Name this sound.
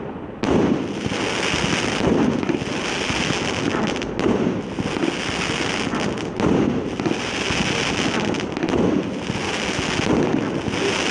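fireworks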